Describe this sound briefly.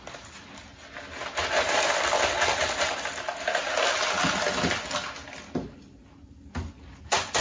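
Clay hydroponic pebbles trickling and rustling as they are poured into a plastic plant pot.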